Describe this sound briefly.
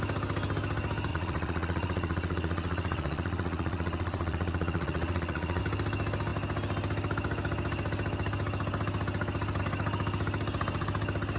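Inboard engine of a small outrigger fishing boat running steadily under way, a constant low drone.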